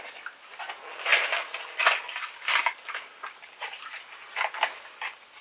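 Irregular crinkles and clicks of a small candy package being handled and opened.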